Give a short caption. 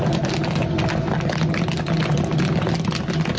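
Popcorn kernels popping in rapid, irregular crackles in a large steel kettle as they are stirred with a paddle, over a steady mechanical hum.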